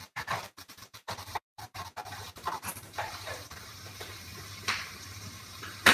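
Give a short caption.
Onion, ginger and garlic being grated by hand on a grater: quieter handling sounds.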